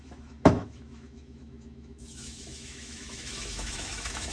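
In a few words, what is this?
pouring water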